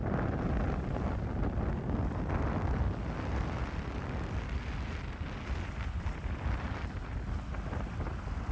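Wind buffeting the microphone, with small lagoon waves washing onto a sandy shore, the wash swelling and fading every few seconds.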